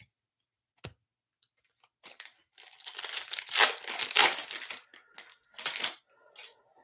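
Foil wrapper of a 2021 Bowman Chrome hobby pack being crinkled and torn open by hand, loudest in the middle, after a single short knock about a second in.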